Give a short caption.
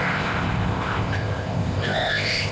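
A car's engine pulling hard as the car slides sideways on packed snow.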